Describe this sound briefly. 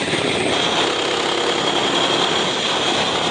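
Mini bike's small single-cylinder engine running with a rattly note as the bike is ridden, its pitch shifting up and down with the throttle.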